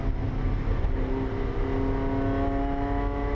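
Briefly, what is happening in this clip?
A 2000 Toyota MR2 Spyder's stock 1ZZ 1.8-litre four-cylinder, heard from inside the cabin under hard track driving.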